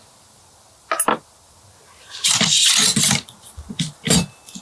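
Bolt of a Wilson Combat NULA Model 20 .308 bolt-action rifle being worked: a pair of sharp metallic clicks about a second in, a second-long sliding rattle around the middle, then another sharp click near the end.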